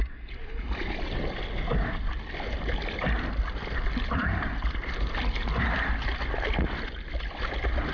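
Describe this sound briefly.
Seawater splashing and rushing along a surfboard's rail close to a board-mounted action camera as the board paddles into and runs with a wave, with many short splashes over a steady low rumble.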